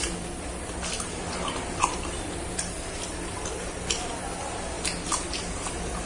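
Close-up eating sounds: chewing pork and rice with the mouth open, with irregular wet smacks and sharp clicks, and fingers mixing rice and curry on the plate.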